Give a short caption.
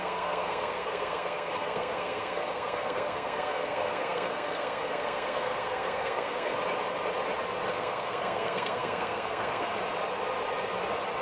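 Kubota 75-horsepower tractor driving along a road at steady speed, heard from inside its cab. The diesel engine and drivetrain make a steady hum with a rattle over it.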